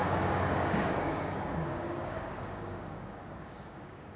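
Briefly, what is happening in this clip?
A road vehicle passing by.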